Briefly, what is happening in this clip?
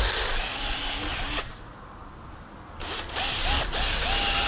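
Cordless drill boring dowel holes into a softwood piece with a twist bit.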